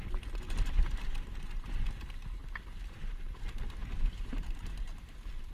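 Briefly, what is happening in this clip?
Mountain bike rattling and clattering over a rocky singletrack descent, with many quick knocks over a steady low wind rumble on the microphone.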